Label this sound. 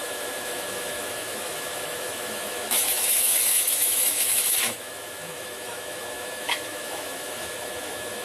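arc welder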